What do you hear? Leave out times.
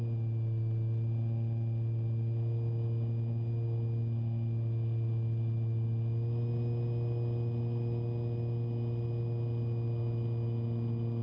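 Model plane's motor and propeller running steadily at climb power, heard close up from the nose, with a steady hum and a thin high whine.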